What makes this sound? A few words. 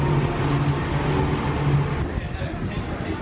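vehicle engine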